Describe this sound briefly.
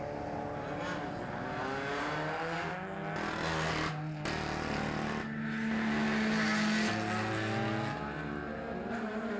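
Race car engines in a pit lane. Several cars pass, their engine notes overlapping and rising and falling as they accelerate and slow.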